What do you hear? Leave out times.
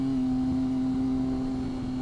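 Triumph Street Triple 675's inline three-cylinder engine, heard over wind rush on the microphone. It runs steadily.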